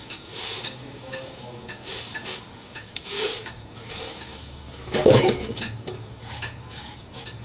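Salt poured into a stainless-steel kadhai and spread around by hand, with small grainy ticks and scraping of grains on the metal. One sharp metallic knock on the pan a little past halfway.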